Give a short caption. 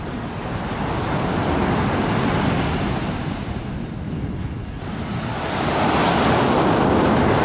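Surf breaking on a sandy beach: one wave swells and washes in, eases off.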